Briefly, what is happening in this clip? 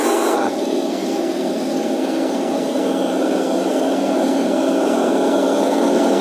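Scale RC truck's diesel engine sound running steadily at one pitch, with no revving.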